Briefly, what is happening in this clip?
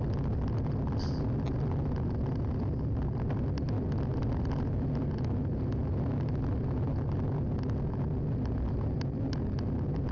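Riding noise from a bicycle on the road, picked up by a handlebar-mounted action camera: a steady low rumble of wind on the microphone and tyres on tarmac, with scattered small clicks and rattles throughout.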